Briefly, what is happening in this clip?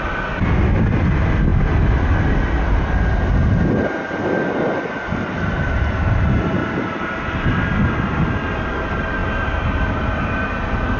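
Boeing C-17 Globemaster III's four turbofan engines running at taxi power: a steady turbine whine over a low rumble.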